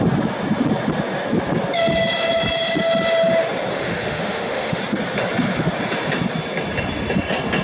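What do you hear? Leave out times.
Train wheels running on the rails, heard from aboard a moving train, the natural wheel noise.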